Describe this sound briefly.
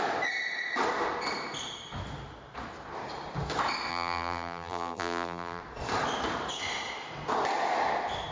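Squash rally: the ball is struck by rackets and smacks off the walls and floor in a long series of sharp thuds, echoing in the enclosed court. Short high squeaks of court shoes on the wooden floor come between the hits.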